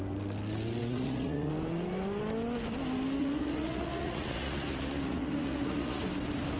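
Sport motorcycle engine heard from the rider's own bike, accelerating with a rising pitch for about three seconds. The pitch drops suddenly at a gear change, climbs briefly, and then settles into a steady, slowly falling note as the bike cruises.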